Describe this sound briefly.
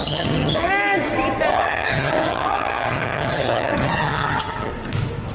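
A basketball bouncing on a hardwood gym floor during play, under the voices of players and spectators echoing in a large hall.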